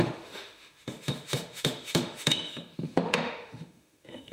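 A lathe's compound-slide lead screw and brass nut being handled and worked through the slide body: a quick run of short metal scrapes and clicks, some leaving a faint ring, with a brief lull near the end.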